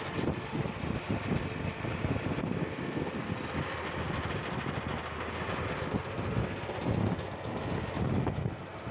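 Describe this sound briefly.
Fishing boat's open inboard engine running steadily under way, mixed with the rush of wind and water spray against the hull.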